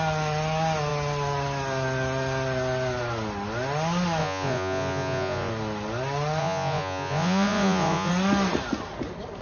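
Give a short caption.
Stihl chainsaw cutting through the trunk high in a hemlock, heard from the ground far below, its engine note bogging down and picking up again several times in the cut.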